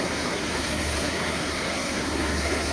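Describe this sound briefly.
Diesel engine of a Komatsu hydraulic excavator running steadily with a low hum while it loads sand into a dump truck.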